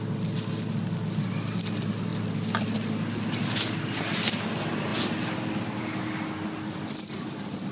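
Small bell on a ferret's collar tinkling in irregular clusters as it digs and scampers, loudest in a burst near the end. Dry grass and leaf litter rustle now and then.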